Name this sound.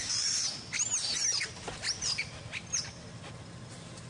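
monkey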